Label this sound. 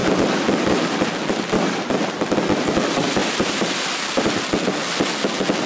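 fireworks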